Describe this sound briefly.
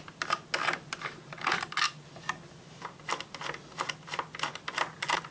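Phillips screwdriver turning out the small screws that hold the plastic retention frame beside an AM4 CPU socket.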